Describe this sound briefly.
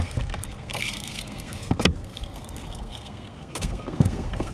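Handling noise from a fishing kayak on the water: a few sharp knocks against the boat.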